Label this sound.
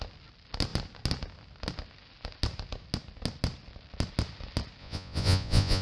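fireworks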